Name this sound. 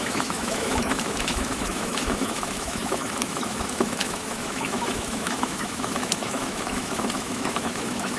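pouring water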